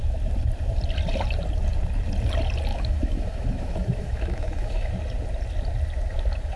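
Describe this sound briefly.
Underwater sound through a camera housing.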